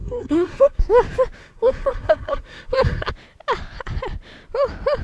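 A rapid string of short, high-pitched vocal chirps, several a second, each rising and falling in pitch.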